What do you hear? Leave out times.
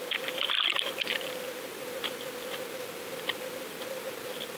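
Underwater sound picked up by a GoFish camera on a fishing line.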